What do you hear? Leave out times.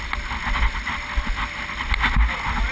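Bouncing and moving on the vinyl floor of an inflatable bouncy castle, heard through a helmet-mounted camera.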